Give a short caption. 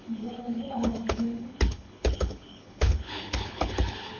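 Laptop keyboard keys being tapped one at a time as a password is typed.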